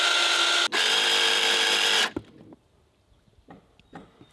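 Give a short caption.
DeWalt jigsaw cutting a composite deck board: two runs of steady motor-and-blade noise.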